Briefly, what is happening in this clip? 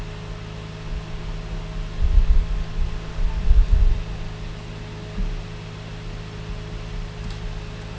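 Steady low electrical hum and hiss of room tone.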